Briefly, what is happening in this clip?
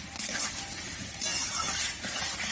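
Diced potatoes sizzling in a little oil in an iron kadai while a steel spatula stirs them, with irregular scrapes and clinks of the spatula against the pan.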